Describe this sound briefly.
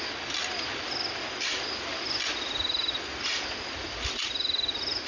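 Hand shovelling of sand into a dump truck's bed.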